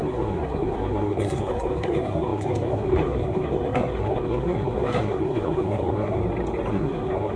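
A steady mechanical hum, like a motor-driven appliance running, with a few faint clicks and crinkles over it.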